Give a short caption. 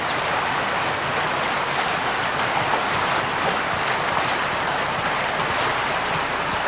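Swift river water rushing steadily.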